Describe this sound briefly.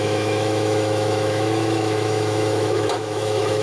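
Kubota B3030 compact tractor's three-cylinder diesel engine running steadily while its front loader works brush.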